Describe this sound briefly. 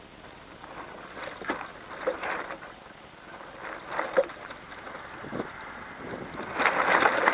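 Gusty wind buffeting the deck-mounted microphone of a Hurricane 1000 radio-controlled model yacht, with the sails and rigging giving short flaps and knocks.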